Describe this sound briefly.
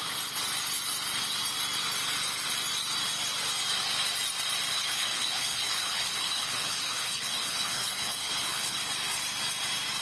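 Rail weld profile grinder: its motor-driven abrasive stone grinding down the welded joint on the rail head.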